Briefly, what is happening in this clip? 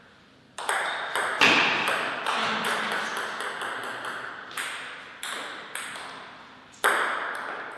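Table tennis rallies: the plastic ball clicking sharply off the paddles and the table in quick succession, each hit ringing briefly in the hall.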